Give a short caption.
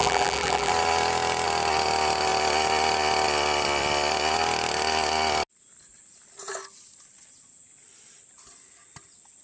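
Petrol brush cutter engine running fast with a tiller attachment churning soil, its pitch wavering slightly.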